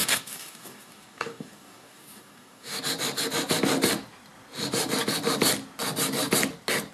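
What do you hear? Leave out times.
A hand-held nail file rasps over the hardened resin-and-fibreglass layer of a nail in rapid back-and-forth strokes, in several runs with short pauses between them. This is the filing of the repair's surface to make it smooth and even.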